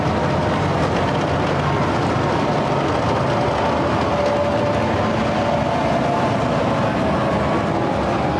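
Heavy military vehicles of a parade column driving past, their engines running in a steady, loud drone.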